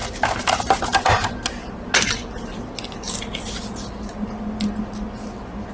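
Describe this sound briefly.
Small hand screwdriver driving screws back into a laptop's plastic chassis, in four bursts of rapid clicking. Later come a few single sharp plastic clicks as the case is pressed together along its edge.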